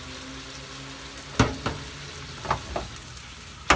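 Broccoli frying in a pan on a gas stove, a steady sizzle. From about one and a half seconds in, the frying pan knocks against the burner grate about five times as it is shaken and tossed, the first and last knocks the loudest.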